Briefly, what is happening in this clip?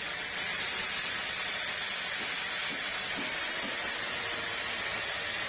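Band sawmill blade cutting lengthwise through a large block of mahogany, a steady high hiss of the saw running in the cut.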